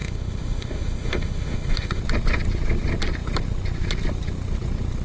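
Mountain bike riding down a leaf-covered dirt trail: a steady low rumble of the ride, with a run of sharp clacks and rattles as the bike jolts over bumps from about one to four seconds in.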